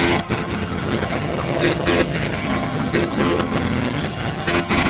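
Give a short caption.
Honda CRF150 dirt bike's four-stroke single-cylinder engine, with another dirt bike alongside, revving hard under throttle as they are ridden on the back wheel. The engine pitch rises and falls over and over, with frequent throttle cuts and blips.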